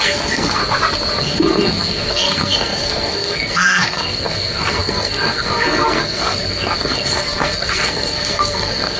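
A mixed flock of ducks and chickens feeding at a basin of rice, with soft scattered calls and a few sharp clicks as bills strike the basin. About four seconds in, one bird gives a single loud honk.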